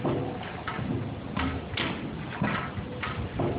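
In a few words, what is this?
stationary engine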